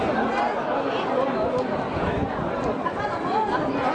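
Many people talking at once: a steady hubbub of overlapping voices with no single voice standing out.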